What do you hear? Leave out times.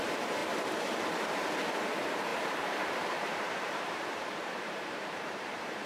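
Heavy typhoon surf.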